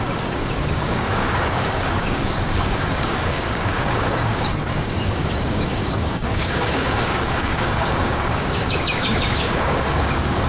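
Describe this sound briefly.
Birds chirping and trilling over a steady hiss of background noise.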